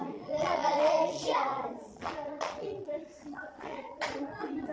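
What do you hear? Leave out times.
Children clapping their hands in scattered, irregular claps over a hubbub of children's voices.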